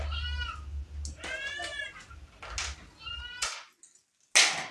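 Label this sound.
cat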